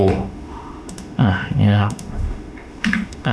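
A few quick computer keyboard keystrokes and mouse clicks, about half a second in and again near the end, as the two-letter shortcut C-O is typed.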